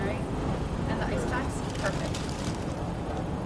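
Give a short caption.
Steady rumble of idling cars and traffic, with indistinct voices now and then.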